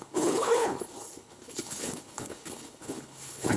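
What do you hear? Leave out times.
Zipper on a round canvas cable bag being pulled shut in a couple of long strokes, its rasp rising and falling in pitch with the pull speed.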